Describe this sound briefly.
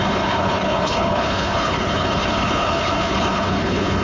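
Fire engine running steadily with a constant hum, heard from inside its cab.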